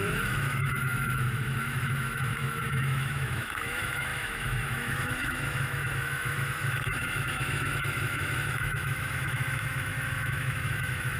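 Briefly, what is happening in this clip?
2002 Yamaha SX Viper 700 snowmobile's three-cylinder two-stroke engine running steadily under way at low speed, its pitch drifting gently up and down.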